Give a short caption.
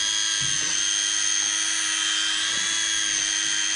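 Electric deep-drop fishing reel's motor whining steadily as it winds line in, straining under the load of a very heavy fish.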